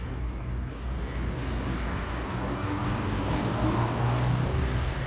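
Road traffic noise: a steady rumble that swells as a vehicle passes about three to four seconds in.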